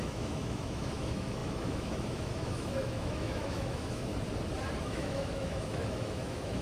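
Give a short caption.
Steady low rumble of a moving vehicle heard from inside, with faint voices in the background.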